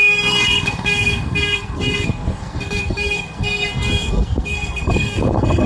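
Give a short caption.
A horn beeping in rapid short toots, on one unchanging pitch, in repeated bursts through most of the stretch.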